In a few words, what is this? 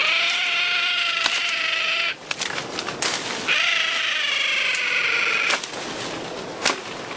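seabird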